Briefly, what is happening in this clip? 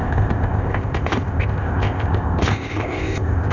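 BMX bike riding on skatepark concrete: a steady rumble of tyres rolling and air noise.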